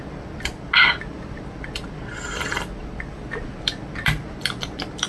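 Snack packaging being handled: a short crinkle about a second in, a brief rustle, then a run of sharp clicks and taps, the loudest about four seconds in.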